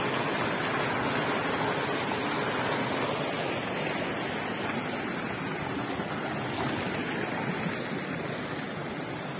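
Shallow rocky stream rushing and splashing over boulders, a steady hiss of running water that grows a little quieter in the last few seconds.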